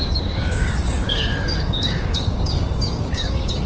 Soundscapes > Nature
An ambience recording at Middleton Lakes, Staffordshire. Day time. Recorded with a Zoom F3 and 2 Em272Z1 Omni directional mics.
recording, nature, ambience, birds